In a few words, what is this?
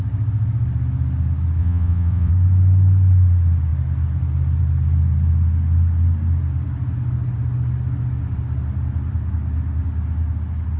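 engine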